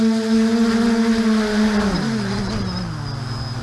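Quadcopter's electric motors and propellers, heard from its onboard camera, giving a steady whining hum that drops in pitch about halfway through as the craft throttles down and settles onto the grass to land.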